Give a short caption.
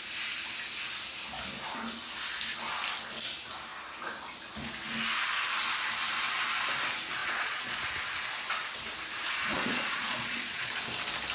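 Handheld shower head spraying a steady stream of water onto a wet dog in a bathtub.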